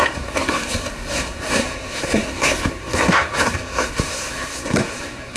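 A laundry basket being handled: faint, scattered rustles and light knocks. The loudest is a rustle a little past halfway, with a sharp knock near the end.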